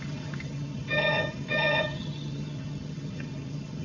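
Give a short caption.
Desk telephone ringing in the British double-ring pattern.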